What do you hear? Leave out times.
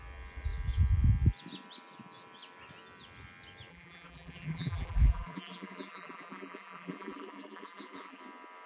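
Electric hair clippers running with a steady buzzing hum while cutting hair.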